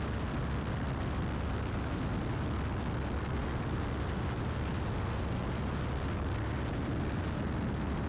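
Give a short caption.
Beechcraft Bonanza B35's air-cooled flat-six engine and propeller running steadily in flight, heard from outside on the airframe with heavy wind rush over the microphone.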